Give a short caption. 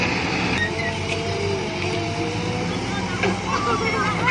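Diesel engine of a Caterpillar 312 hydraulic excavator running steadily with a low hum while it digs.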